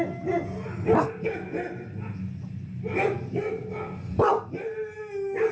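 Dog barking: three sharp barks spread over a few seconds, with drawn-out whining tones between them.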